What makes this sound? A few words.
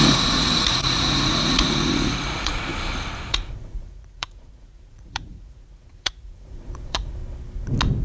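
alarm clock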